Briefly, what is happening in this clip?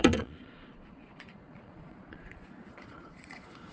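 Scattered clicks and knocks of hands handling small metal parts of a Nissan Micra's carburettor automatic choke, with the engine off.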